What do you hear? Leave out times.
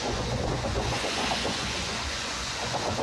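Siren of an unmarked Škoda Superb escort car wailing: a slow fall in pitch.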